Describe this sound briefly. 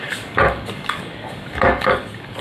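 Eating sounds: a boy chewing food.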